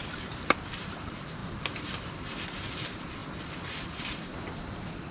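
Crickets and other insects chirping in a steady evening chorus, with one sharp click or pop about half a second in and a fainter one shortly after.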